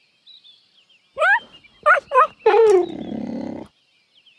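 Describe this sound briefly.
Cheetah calling.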